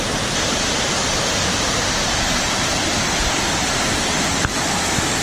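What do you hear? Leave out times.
Glacier-fed mountain river rushing over boulders as white water.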